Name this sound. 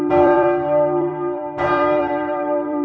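church bell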